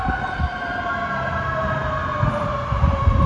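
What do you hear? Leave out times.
Siren wailing, several overlapping tones sliding slowly down in pitch, with irregular low rumbling underneath.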